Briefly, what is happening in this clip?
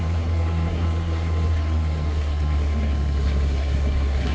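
Tractor engine running steadily.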